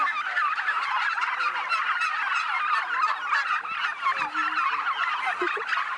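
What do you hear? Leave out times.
A large flock of bronze turkeys gobbling and calling over one another in a dense, continuous chorus.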